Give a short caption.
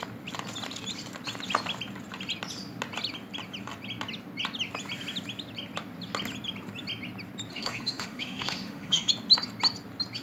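A brood of newly hatched chicks peeping nonstop, a dense chatter of short high chirps, over a steady low hum.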